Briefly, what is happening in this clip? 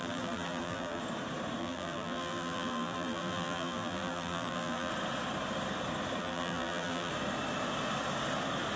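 Kubota MX5800 tractor's 61 hp Kubota diesel engine running steadily at an even level throughout.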